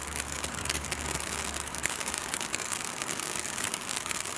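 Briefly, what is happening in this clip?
Ghosa fountain firework by Standard Fireworks burning: a steady hiss of spraying sparks with dense crackling throughout.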